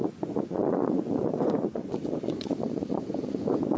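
Wind buffeting the microphone in uneven gusts, with a few faint high clicks past the middle.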